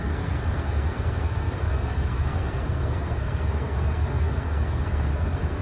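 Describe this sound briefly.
A steady low rumble with a fainter hiss above it, unchanging, with no distinct events.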